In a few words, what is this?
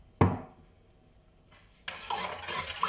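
stirring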